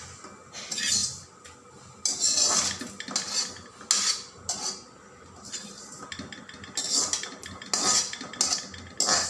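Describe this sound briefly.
Perforated metal skimmer ladle scraping again and again against the bottom of a metal kadai as roasted fennel, cumin and poppy seeds are scooped out, done roasting.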